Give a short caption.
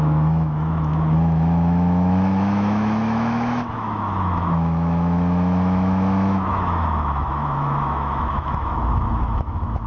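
Exhaust note of a BMW E36 328i's 2.8-litre straight-six through a Supersprint rear muffler, heard right at the tailpipes while driving. The revs climb and fall back at each gear change several times, with steady road and wind noise underneath.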